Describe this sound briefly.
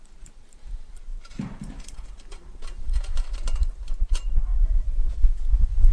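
Small stainless-steel wood-burning hobo stove: the wood fire crackles with many sharp clicks, and metal clinks and a short thud come as the front panel is handled and slid shut.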